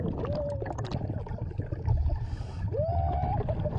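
Underwater sound of a scuba diver: a constant low bubbly rumble, many small clicks and knocks of gear being handled, and a short breath hiss through the regulator about two and a half seconds in. A few short wavering tones come through as well.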